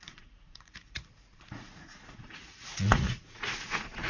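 Handling of a photo album's plastic picture sleeves: scattered small clicks and plastic rustling, with a louder thud and rustle about three seconds in.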